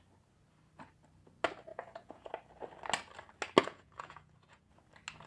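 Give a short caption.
Hand-handling noises: a sharp click.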